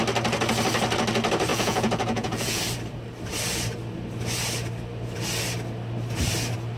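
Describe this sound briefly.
Automatic car wash heard from inside the car: cloth brushes and water slapping and scrubbing against the windows.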